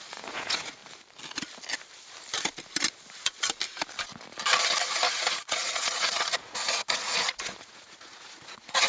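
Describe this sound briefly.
Hand-cranked ice auger boring into lake ice.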